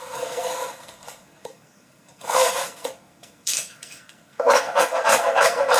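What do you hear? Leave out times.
Worn teak-pattern plywood veneer being scraped and peeled off the face of a kitchen cabinet door.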